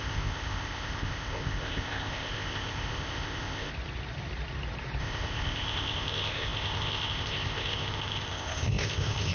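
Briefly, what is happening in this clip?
Truck diesel engines running with a steady low rumble as the decorated trucks pull out.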